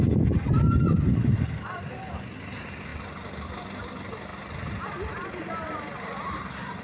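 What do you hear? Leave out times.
Wind gusts buffeting the phone's microphone.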